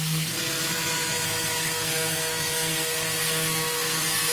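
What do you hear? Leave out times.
Tormach 440 CNC mill's spindle running with a steady whine as a small end mill cuts aluminium, with a high cutting hiss.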